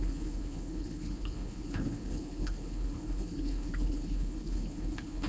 Woodbridge, UK - leaky connection with spray & drip